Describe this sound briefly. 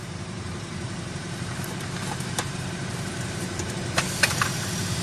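Small refrigerator compressor humming steadily as it runs.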